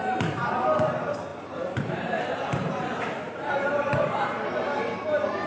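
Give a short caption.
Basketball dribbled on a concrete court, bouncing repeatedly, with people talking and calling out over it.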